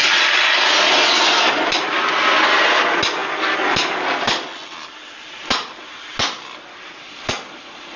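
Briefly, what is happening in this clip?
Computer burning.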